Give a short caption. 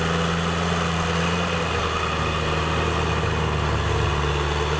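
Kubota M6040 tractor's four-cylinder diesel engine running steadily while working a rice paddy, its engine note rising and falling a little.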